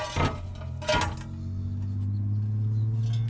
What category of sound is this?
Sound effects > Objects / House appliances